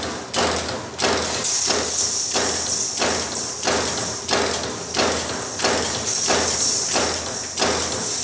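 Concertina razor-wire making machine's punch press stamping in a steady rhythm, about one and a half strokes a second, each stroke a sharp metallic thump over the steady hum of its drive motor.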